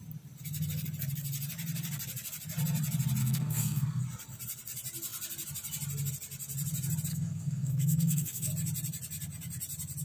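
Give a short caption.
Felt-tip sketch pen rubbing across paper in repeated colouring strokes.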